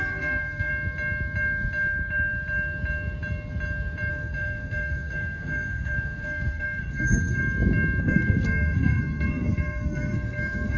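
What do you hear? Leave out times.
Level crossing warning bells ringing steadily over the low rumble of a diesel locomotive creeping toward the crossing at walking pace.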